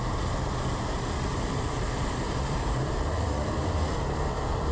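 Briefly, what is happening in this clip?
Two-stroke TaG racing kart engine heard on board, running loudly.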